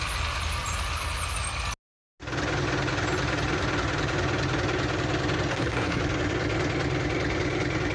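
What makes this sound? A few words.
tractor engine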